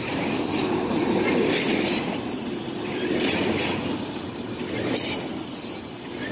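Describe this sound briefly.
CSX double-stack intermodal freight train rolling past at close range: a steady rumble and clatter of wheels on rail, with repeated short high-pitched wheel squeals.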